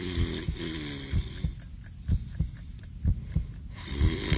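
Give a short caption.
Instrumental stretch of a bass-heavy hip-hop track with no rapping.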